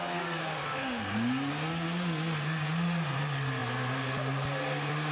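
Rally car engine running at high revs as the car passes at speed; the revs drop sharply and climb back about a second in, then hold high and steady.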